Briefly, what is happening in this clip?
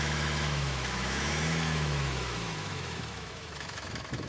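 Isuzu 4JJ1-TC four-cylinder turbo diesel running in the truck.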